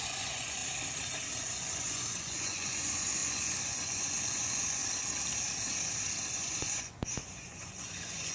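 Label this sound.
RC car motor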